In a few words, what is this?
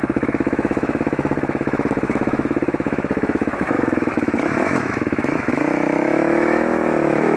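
engine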